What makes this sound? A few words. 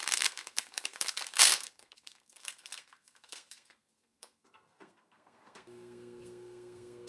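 plastic packaging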